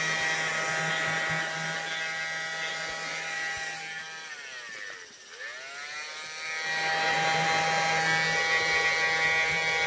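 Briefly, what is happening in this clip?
A small motor buzzing steadily with many even overtones.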